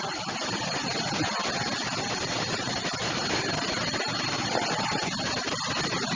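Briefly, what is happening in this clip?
Steady rush of water from the waterfall's cascades and pools, even and unbroken, with a constant thin high whine running through it.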